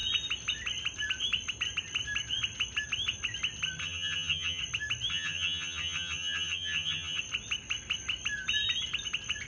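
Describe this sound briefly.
A chorus of coquí frogs calling over and over: dense, rapid chirping with scattered short call notes, over a steady high-pitched insect tone.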